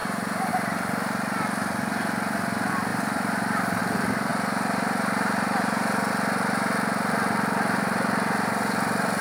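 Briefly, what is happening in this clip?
Rally riding lawn mower's engine running steadily as it tows a loaded sled by rope across grass.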